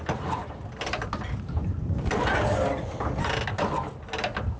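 1969 Harley-Davidson XLCH Sportster's magneto-ignition Ironhead V-twin being kick-started: the kick lever and engine turning over give sharp mechanical clacks and a ratcheting clatter, loudest about halfway through. The engine does not catch, as is usual for these hard-starting magneto kickstart-only Sportsters.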